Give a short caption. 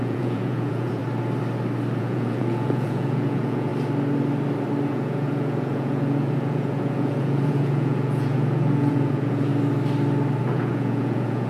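Steady machinery hum in a room, holding a low pitch and a higher one. A few faint clicks of metal parts being handled on a meat bandsaw are heard.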